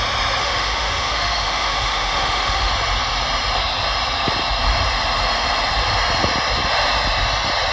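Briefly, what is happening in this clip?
Steady hiss of open-squelch static from a Uniden PRO 520XL CB radio's speaker on channel 19 with no one transmitting, over the low rumble of the vehicle's road noise.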